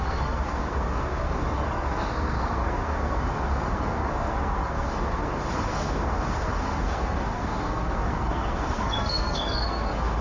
marseille, au calme
sur les hauteurs de marseille lors du tournage de vieille canaille
Marseille, France